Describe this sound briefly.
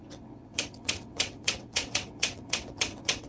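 Typing on a 1951 Smith Corona Silent manual typewriter.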